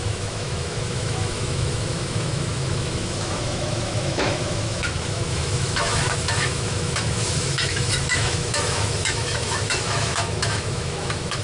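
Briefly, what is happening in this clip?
Pork intestines and cabbage in chili sauce sizzling on a flat steel griddle, over a steady low hum.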